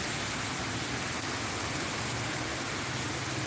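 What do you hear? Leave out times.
Torrential rain pouring steadily on a street and pavement.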